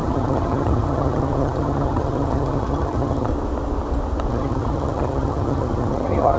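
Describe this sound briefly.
Car cabin road and engine noise while driving at moderate speed.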